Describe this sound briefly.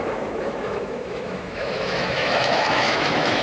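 Eurofighter Typhoon's two Eurojet EJ200 turbofans, a continuous jet noise as the fighter banks through a tight turn.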